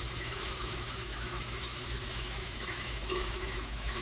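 Shower running, a steady hiss of spraying water.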